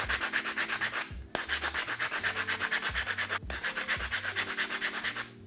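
Coarse sandpaper rubbed fast back and forth by hand over a wooden broomstick-handle lure blank, rounding off its edge. The strokes are quick, several a second, and come in runs broken by brief pauses about every two seconds.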